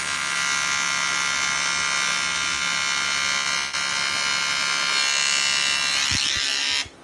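TIG welding arc buzzing steadily while welding a leak in a motorcycle engine casing. The buzz cuts out for just under a second near the end, then starts again.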